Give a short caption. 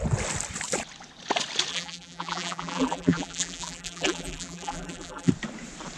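Water splashing and sloshing beside an inflatable boat as a sockeye salmon, foul-hooked in the back, thrashes at the surface. Short knocks and rustling come from handling in the boat.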